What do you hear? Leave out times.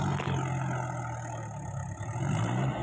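Diesel tractor engine running steadily.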